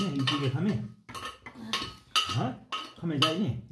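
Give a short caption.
Dishes and cutlery clinking at a meal table in a run of irregular light clicks, with people talking over it.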